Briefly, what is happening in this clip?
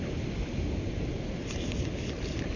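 Steady wind noise buffeting the microphone, with a few faint light clicks.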